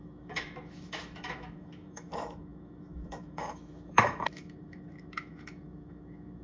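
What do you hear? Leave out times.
Eggs and glass mixing bowls being handled.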